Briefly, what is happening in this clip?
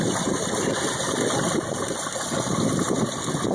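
Water from a tiered fountain pouring down its ice-encased tiers into the basin: a steady rush broken by frequent irregular splashes.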